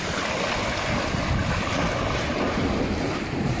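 Sea water washing and breaking against the rocks at the foot of a jetty, with wind buffeting the microphone.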